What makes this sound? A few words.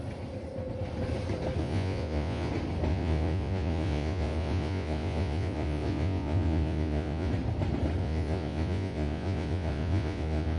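freight train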